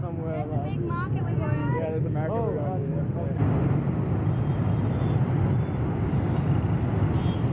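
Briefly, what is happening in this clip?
Dense city motorbike and scooter traffic: a steady, loud din of many small engines, with people's voices mixed in.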